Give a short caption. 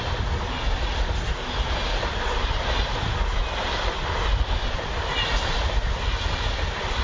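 A train running past on the rails.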